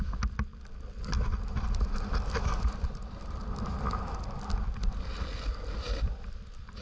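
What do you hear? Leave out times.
Snowboard sliding and carving over snow, its edges scraping, with wind buffeting the camera microphone.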